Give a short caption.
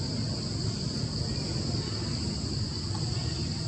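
Steady high-pitched drone of insects in the trees, over a continuous low rumble of background noise.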